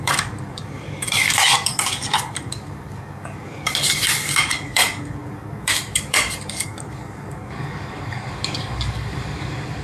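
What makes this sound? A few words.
spoon scraping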